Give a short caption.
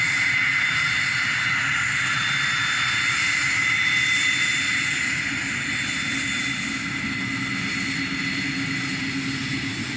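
The twin Pratt & Whitney Canada JT15D turbofans of a Cessna Citation II jet whine steadily over a low rumble as it taxis past.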